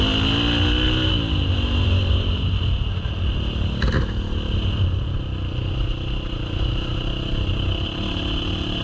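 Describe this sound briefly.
Enduro dirt bike engine running under load as it climbs a rough, rocky trail.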